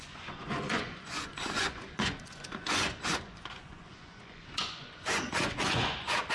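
Scraping and rubbing of a hand tool against the lower engine cowling while the screw holes are lined up and a Cleco is set. It comes as a string of short, scratchy strokes with a few sharp clicks among them.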